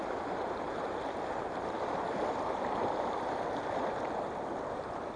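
Fast mountain stream rushing over rocks through a white-water riffle: a steady rush of water.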